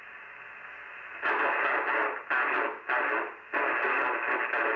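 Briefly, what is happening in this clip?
CB radio receiver on sideband, its speaker hissing with steady narrow static.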